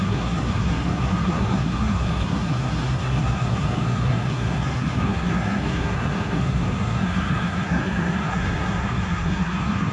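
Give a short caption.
Diesel railcar train idling at a station platform: a steady low engine drone with a thin, constant whine above it.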